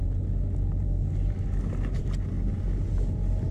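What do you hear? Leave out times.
A steady low engine drone with a faint whine above it that wavers gently up and down in pitch.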